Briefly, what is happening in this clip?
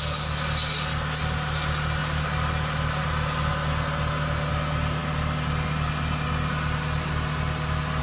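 Tractor engine running steadily while driving hydraulic contour saws for orchard pruning.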